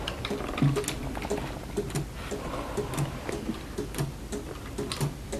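3D-printed pendulum clocks ticking, their escapements giving several short ticks a second. There is one louder knock about half a second in.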